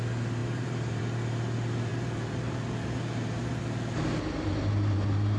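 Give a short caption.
A steady low hum.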